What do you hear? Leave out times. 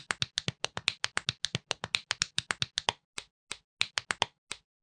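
Small plastic building bricks clicking and snapping together as a LEGO-compatible dinosaur skeleton is assembled.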